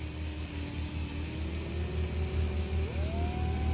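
Cordless drill running forward on a hole saw's mandrel pilot bit, boring the pilot hole into a PVC downspout. The motor runs slow and low at first, then about two and a half seconds in its pitch jumps up sharply as it speeds up, with a low rumble underneath.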